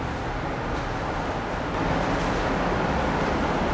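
Steady rushing noise, like moving air or machinery running, a little louder from about halfway through.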